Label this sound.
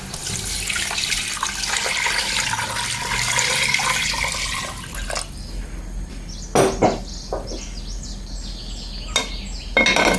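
pouring water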